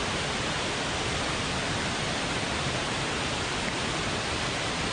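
Steady, even rush of a tall, multi-tiered mountain waterfall pouring down a rock face, with no change in level.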